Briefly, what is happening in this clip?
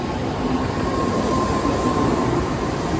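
N700S Shinkansen train pulling out of the station and picking up speed beside the platform: a rising electric motor whine over the rumble of the wheels and rushing air.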